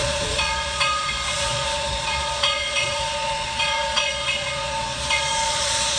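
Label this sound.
steam locomotive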